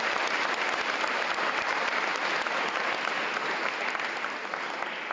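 Audience applauding: many hands clapping in a dense patter that tapers off near the end.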